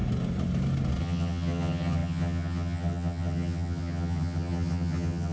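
Tracked armoured vehicles, a Leopard 2SG main battle tank followed by another tracked vehicle, driving past with a loud, steady, low diesel-engine rumble.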